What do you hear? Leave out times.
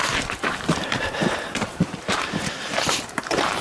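Footsteps on gravelly dirt and rock, an irregular run of steps.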